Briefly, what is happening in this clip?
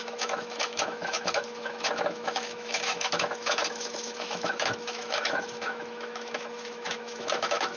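Plastic wrapping crinkling and rustling as a printer is pulled out of its bag in a cardboard box.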